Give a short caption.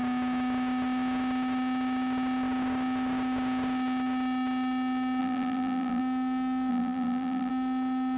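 Homemade air-raid siren, a small 5 V DC motor spinning a deodorant-cap rotor, wailing loudly.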